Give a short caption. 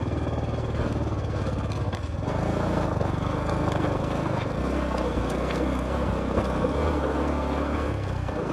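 Motorcycle engine running at low speed over a rough stony dirt track, its pitch shifting as the throttle changes, with scattered clicks and rattles from the rocky surface.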